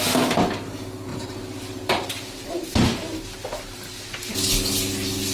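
Metal oven rack and baking tray clattering and knocking as the oven is opened and a tray of pastries is handled, with a heavy knock about three seconds in. A steady hum starts a little after the middle.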